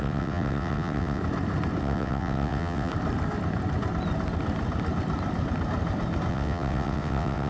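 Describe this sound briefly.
Quick G1000 two-wheel hand tractor's single-cylinder Yanmar diesel engine running steadily as the tractor works through a muddy, waterlogged rice field.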